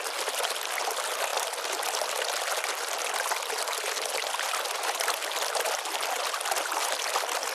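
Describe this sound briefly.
Water of a small pond stream running and splashing steadily, a bright continuous trickling rush with no deep rumble.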